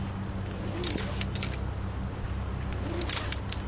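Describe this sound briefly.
Metal hardware clinking, a figure-eight belay device and carabiner knocking together, as climbing rope is pulled through them by hand to take up slack. The clicks come scattered and sharp, some singly and some in quick little clusters.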